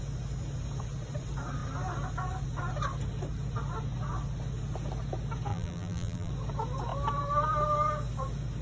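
Chickens clucking in short scattered calls, with one longer, level call lasting about a second and a half near the end, over a steady low rumble.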